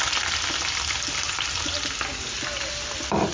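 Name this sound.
frying food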